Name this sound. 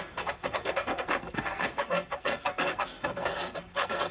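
scratch ticket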